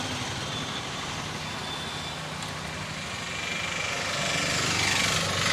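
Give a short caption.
Street traffic: a steady engine rumble.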